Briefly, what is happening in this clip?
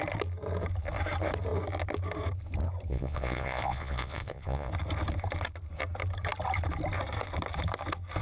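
Steady low underwater rumble of a trolling boat's engine and water rushing past a submerged camera housing, with scattered clicks and knocks.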